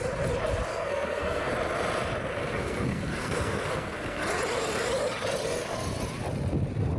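Arrma Outcast 8S 1/5-scale brushless electric RC truck driving on sand, its motor whine rising and falling with the throttle.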